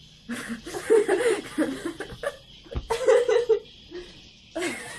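Two teenage girls laughing in several bursts, with a short bump about three seconds in.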